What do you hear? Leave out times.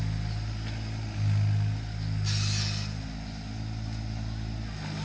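Kobelco mini excavator's diesel engine running steadily under hydraulic load, its pitch stepping up and down as the bucket digs and swings soil.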